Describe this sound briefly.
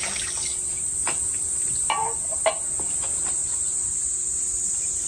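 A steady, high-pitched insect chorus that grows louder.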